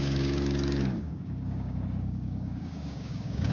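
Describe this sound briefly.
Ford Bronco II's V6 running loud with no exhaust as it drives on gravel.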